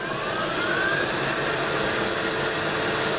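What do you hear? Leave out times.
Metal lathe spinning up and running.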